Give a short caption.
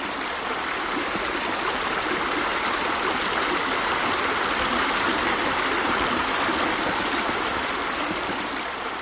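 Steady running, splashing water, as of a small waterfall spilling into a pool.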